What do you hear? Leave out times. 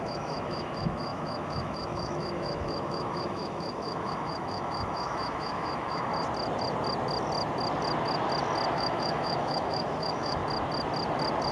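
Distant jet engine noise from a Boeing 737-300's CFM56 turbofans at taxi power, a steady rush that slowly grows louder as the airliner turns on the runway.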